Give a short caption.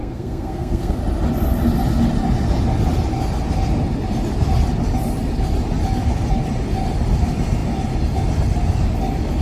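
JR Freight EF66 electric locomotive, No. EF66-125, hauling a long train of container wagons past a level crossing.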